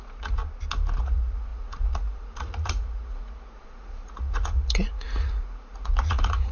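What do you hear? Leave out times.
Typing on a computer keyboard: irregular keystroke clicks with dull thuds, coming in bursts with short pauses between.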